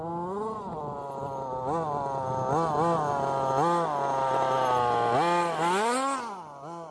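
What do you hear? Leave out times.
Small two-stroke engine of a 1/5-scale gas RC Baja buggy, its pitch rising and falling again and again as the throttle is blipped.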